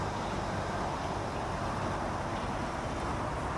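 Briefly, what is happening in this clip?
Diesel lorry engines running at low speed as articulated trucks manoeuvre, a steady low rumble throughout. Brief hisses, typical of air brakes, come a few times.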